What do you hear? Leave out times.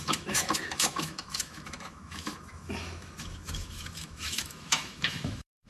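Hand ratchet wrench clicking as nuts are run down tight while fitting a battery.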